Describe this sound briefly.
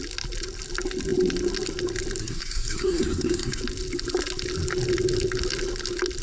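Underwater water noise picked up by a submerged action camera.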